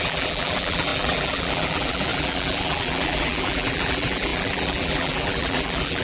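Waterfall plunging onto rock, a steady, loud rush of falling water.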